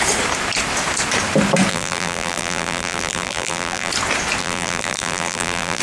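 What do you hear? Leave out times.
Steady rain pattering.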